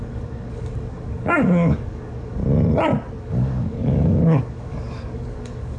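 Two dogs play-fighting, one giving loud growls and growling barks in three bursts between about one and a half and four and a half seconds in, the first sliding down in pitch. It is rough play, not a real fight.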